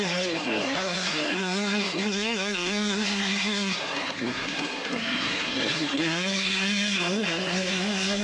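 GASGAS MC125 two-stroke single-cylinder engine revving hard under riding. The pitch rises and falls constantly with the throttle; it drops briefly about three and a half seconds in, then climbs again.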